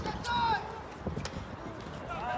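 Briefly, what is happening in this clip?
Volleyball being played on an outdoor asphalt court: occasional sharp thuds of the ball being hit and bouncing, with players and onlookers calling out in two stretches of shouting.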